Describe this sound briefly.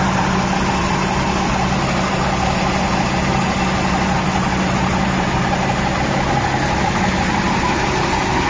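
Combine harvester running while parked, its engine and threshing works going steadily with a low hum, as straw is thrown out of the open rear hood.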